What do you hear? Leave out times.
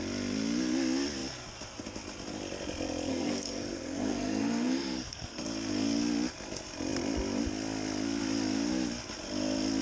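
Dirt bike engine revving up and down over and over as it is ridden on a tight woodland trail, the throttle opened in bursts and rolled off between them.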